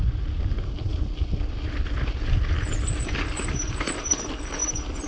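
Mountain bike rolling downhill over a rough, stony gravel track: tyres crunching and the frame and parts rattling with constant small jolts, under a low rumble of wind on the body-mounted camera's microphone.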